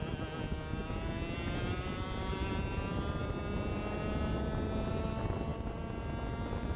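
Racing kart engine at full throttle, its pitch climbing steadily as the kart accelerates down a straight, with wind buffeting the onboard microphone.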